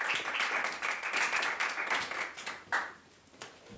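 A small audience applauding, a dense patter of clapping that thins out and dies away about three seconds in, with a last few claps after.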